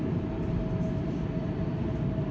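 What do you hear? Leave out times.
R188 subway train running through a tunnel, heard from on board.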